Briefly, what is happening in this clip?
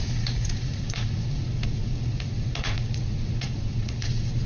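Olive oil sizzling and spitting with scattered sharp pops around two brown anoles frying in a pan, the burner already switched off so the oil is frying on its stored heat. A low steady hum runs underneath.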